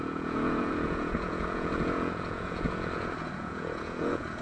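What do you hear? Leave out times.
AJP dirt bike's engine pulling along a rough dirt track, its pitch rising and dropping back several times as the throttle is opened and eased off. A few short knocks and rattles come from the bike jolting over bumps.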